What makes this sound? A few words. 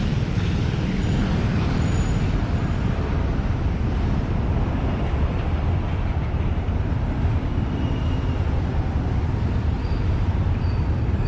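traffic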